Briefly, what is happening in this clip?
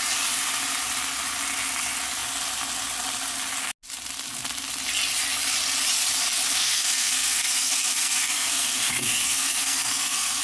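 Onion and tomato sauté sizzling steadily in a frying pan as a wooden spatula stirs it, with a few knocks of the spatula against the pan.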